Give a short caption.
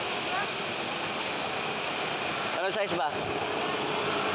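Steady roadside traffic noise with engines running and idling.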